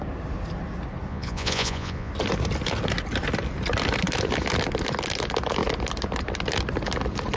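A plastic snack packet handled and crinkled: a run of short, sharp crackles that starts about a second in and gets denser midway, over a steady low hum.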